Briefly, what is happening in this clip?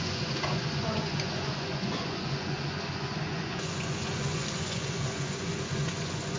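Food sizzling in a hot wok as it is stir-fried with a spatula.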